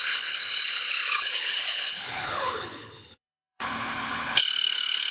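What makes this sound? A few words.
angle grinder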